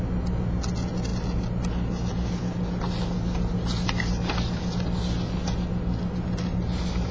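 Scissors snipping through a paper pattern, a scattering of short snips, over a steady low hum that is louder than the cuts.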